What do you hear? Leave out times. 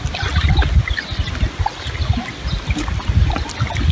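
Small waves lapping and splashing faintly against a stony shore, a scatter of little clicks and splashes over a low, uneven rumble.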